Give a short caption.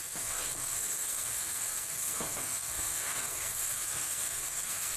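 Boiled noodles frying and sizzling in hot oil and masala in a kadhai while they are stirred and tossed, with a steady sizzle and scattered scrapes and knocks of the stirring utensil against the pan.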